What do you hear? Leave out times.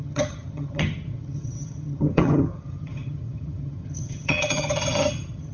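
Spice grinders handled over a glass cup: a few clinks and knocks as one grinder is set down on the wooden counter and another picked up.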